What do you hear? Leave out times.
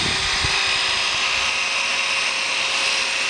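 Power drill spinning a foam polishing pad against a plastic headlight lens, buffing it with polishing compound.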